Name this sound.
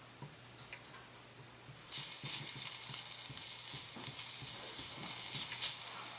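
frying garlic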